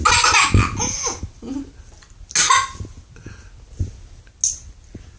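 A young girl laughing and sputtering in a few short, breathy bursts, her reaction to the foul taste of a skunk-spray jelly bean.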